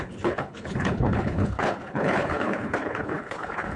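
Skateboard wheels rolling over rough concrete and cracked asphalt, a steady gritty rolling noise, with several sharp clacks of the board and wheels hitting the ground in the first couple of seconds.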